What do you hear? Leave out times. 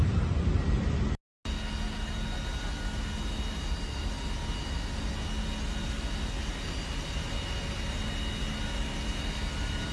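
Steady noise of a car driving, heard from inside the cabin.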